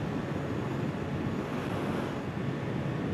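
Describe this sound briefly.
Kawasaki Z H2 SE's supercharged inline-four running steadily at highway cruising speed, mixed with wind rushing over the rider's microphone. The level holds steady throughout.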